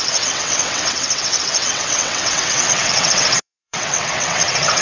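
Insects buzzing and chirping steadily in grassland: a continuous high buzz with a rapid pulsing chirp beneath it, over a steady low background noise. The sound cuts out completely for a moment about three and a half seconds in.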